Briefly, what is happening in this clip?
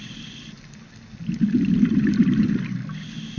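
Scuba diver breathing through a regulator: a short hiss of inhalation.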